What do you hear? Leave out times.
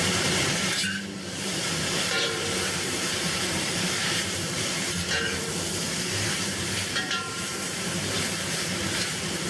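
Baby kale, mushrooms and bamboo shoots sizzling in a hot wok as they are stir-fried with a spatula, over a steady low hum. The spatula scrapes against the pan a few times.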